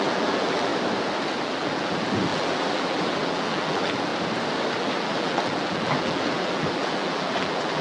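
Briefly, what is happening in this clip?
Fast, high river water rushing steadily past a drift boat: an even, unbroken hiss of current running well above normal flow.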